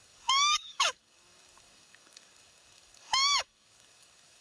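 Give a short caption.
Roe deer call (manok) blown in short squeaks imitating a doe, to lure a rutting roebuck.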